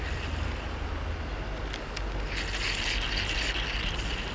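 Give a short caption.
Steady low rumble of road traffic on a highway bridge.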